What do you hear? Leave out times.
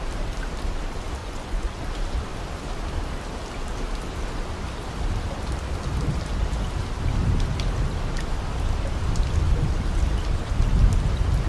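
Steady rain sound, an even hiss with fine pattering drops.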